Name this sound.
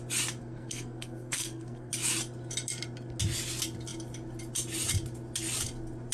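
vegetable peeler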